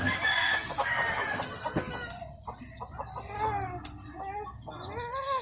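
Chickens clucking, with a quick run of high chirps, about four a second, in the first half and a single knock about one and a half seconds in.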